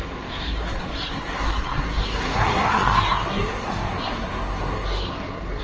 Wroclaw, Old Town district, backyard - downtown backyard
sounds coming from many open windows in the apartment building, people listening to the radio, having dinner, cleaning windows
Wrocław, Poland, May 2012